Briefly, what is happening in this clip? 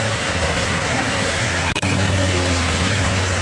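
Auto-rickshaw engine running steadily with a low pulsing hum, over the even rush of floodwater pouring across the road.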